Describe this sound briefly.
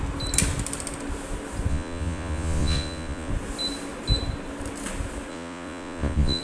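Inalsa Aero Smart N Steam air fryer oven running in rotisserie mode: a steady fan and motor hum as the spit turns, with a few sharp clicks.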